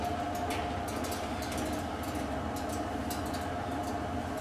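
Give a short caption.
Waldown variable-speed drill press running with a steady motor hum, its twist drill cutting into a cast-iron compressor crankcase.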